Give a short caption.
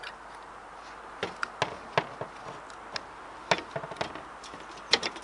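Scattered metallic clicks and knocks of steel parts being handled as a magnetic welding ground connector is set up in a vise.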